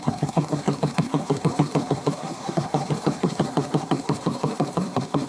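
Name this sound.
clutch pedal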